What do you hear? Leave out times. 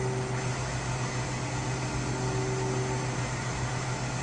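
Syil X7 CNC milling machine taking an end-mill cut, a steady machine drone over a low hum.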